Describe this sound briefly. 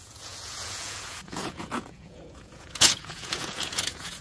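Litefighter 1 tent fabric and its stuff sack rustling and crinkling as they are shaken out and handled.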